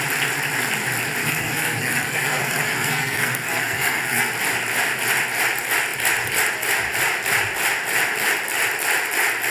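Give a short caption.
Large audience applauding, a standing ovation of a packed hall.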